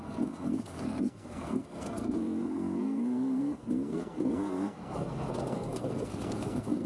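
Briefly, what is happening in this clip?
2024 Sherco 300 SE-R Factory two-stroke dirt bike engine heard from on board while ridden hard, revving up and down again and again as the throttle is worked, with brief drops and knocks between pulls.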